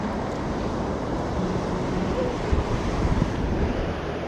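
Surf washing onto the beach, mixed with wind buffeting the microphone: a steady, even rush of noise.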